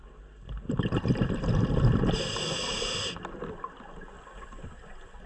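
Scuba diver's breathing through the regulator underwater: exhaled bubbles gurgle out for about a second and a half, then a short hiss of air as the next breath is drawn, cutting off sharply.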